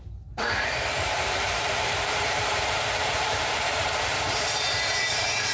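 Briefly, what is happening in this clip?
Handheld electric circular saw ripping a wooden board lengthwise.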